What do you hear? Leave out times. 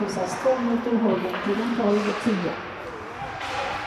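Indistinct talking.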